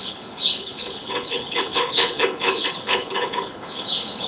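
Small birds chirping repeatedly in short falling calls, over light metallic clicks and clinks as a steel bolt and nut are handled against a drilled steel gauge plate in a vise.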